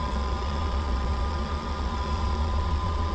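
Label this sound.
cable lugs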